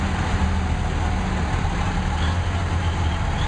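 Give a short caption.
M817 5-ton 6x6 military dump truck driving slowly past.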